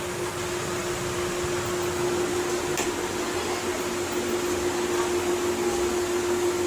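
Steady hum and hiss of a running electric fan, with a held tone throughout and a single brief click about two and a half seconds in.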